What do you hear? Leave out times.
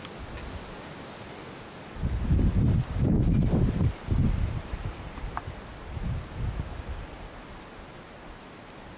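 Loud, irregular rustling and rumbling noise that comes in surges, with quieter stretches in between.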